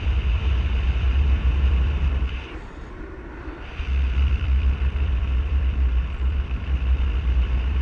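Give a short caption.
Wind noise from the airflow of a paraglider in flight buffeting the camera microphone.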